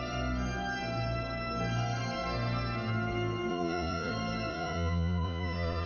Święta Lipka, Poland, concert in church
Church of Our Dear Lady of Święta Lipka, one of the most important examples of Baroque architecture in modern Poland. Also known for its grand organ.
12 August 2014, 10:40